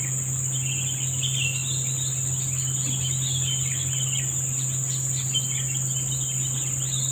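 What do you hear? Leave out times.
Steady high-pitched drone of forest insects, with scattered short chirps and warbling calls throughout and a low steady hum underneath.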